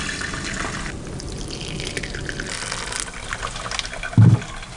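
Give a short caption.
Tap water running into a stainless steel kitchen sink in several spells as rice is rinsed and drained through a plastic rice-washing paddle, with a few sharp knocks and clinks of kitchen utensils in between.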